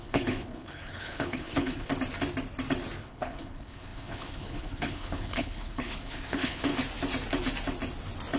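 Spatula stirring thick, bubbling jaggery syrup in a wok, with many soft, irregular ticks and scrapes against the pan over a faint hiss. The jaggery is being cooked down on the flame toward the brittle setting stage for sesame brittle.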